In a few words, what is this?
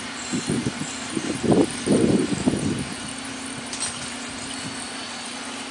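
power tool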